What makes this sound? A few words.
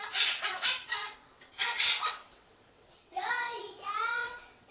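parrot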